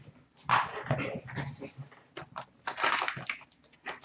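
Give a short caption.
Hockey card boxes and pack wrappers being handled and torn open: irregular clusters of rustling, crinkling and tearing with short silent pauses between them.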